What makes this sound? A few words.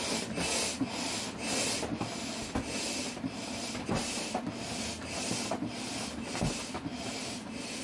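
air pump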